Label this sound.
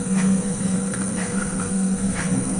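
chakli press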